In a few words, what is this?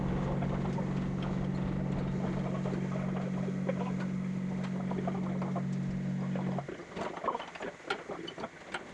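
machine hum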